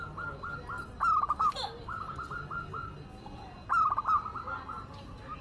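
Zebra dove (perkutut) cooing in repeated phrases. Each phrase is a quick, loud cluster of notes that trails into a run of short, evenly spaced coos, heard three times.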